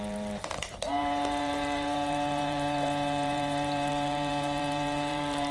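Battery-powered portable air pump (bait aerator) running with a steady electric hum. About half a second in, a few clicks of its button switch it to its other speed, and it hums louder at a different pitch. It cuts off just before the end.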